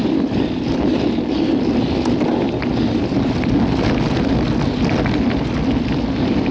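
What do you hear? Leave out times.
Wind rushing over an action camera's microphone on a moving mountain bike, mixed with the steady rumble of knobby tyres on a gravel trail. Brief sharp clicks and rattles from the bike come through here and there over the bumps.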